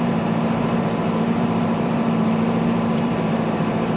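John Deere 4755 tractor's six-cylinder diesel engine running at a steady speed, heard inside the cab as an even, unchanging drone.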